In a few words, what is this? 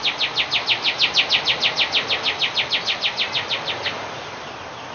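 bird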